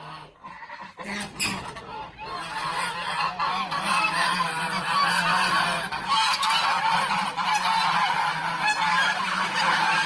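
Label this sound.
goose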